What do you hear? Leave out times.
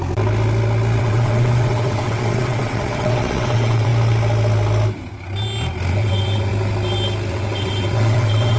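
JCB 3DX backhoe loader's diesel engine running under load, its revs rising and falling again and again as the machine works.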